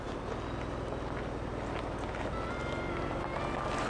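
Ford Bronco engine running low and steady as the truck crawls slowly over rock, with a few faint clicks.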